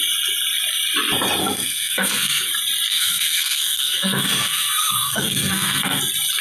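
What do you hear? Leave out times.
Chicken, onion, capsicum and tomato strips sizzling in a frying pan. Stirred with a spatula, which adds several short scraping strokes over the steady hiss.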